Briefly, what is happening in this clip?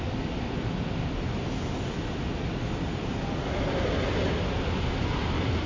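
Brussels Metro train pulling out of an underground station.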